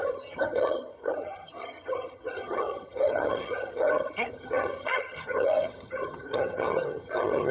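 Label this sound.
dog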